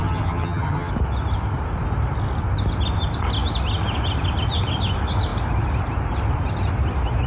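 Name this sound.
golf club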